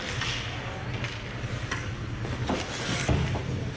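Ice hockey game sound in a rink: skates scraping on the ice and a few sharp knocks of sticks and puck, the loudest about three seconds in, over a steady low hum.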